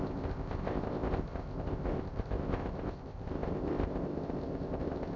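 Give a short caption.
Wind buffeting the microphone of a bicycle-mounted action camera while riding: a loud, steady, low rumble.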